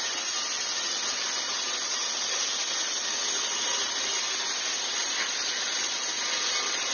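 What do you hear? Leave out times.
Large engine-driven circular saw blade cutting through a log, a loud continuous sawing sound whose tone shifts several times as the wood is pushed into the blade.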